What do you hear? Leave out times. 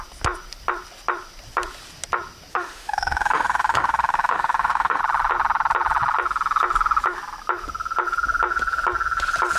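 A night chorus of frogs.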